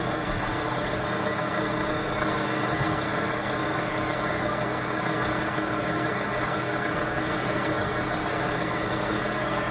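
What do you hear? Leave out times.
An engine idling steadily, with no change in pitch or level.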